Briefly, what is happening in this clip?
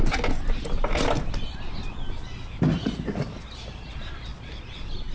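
A few sharp knocks and clatters from gear being handled on a parked motorcycle.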